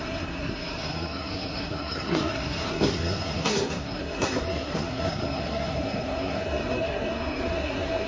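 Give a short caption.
Passenger train rolling along the track, heard from the rear of the last coach.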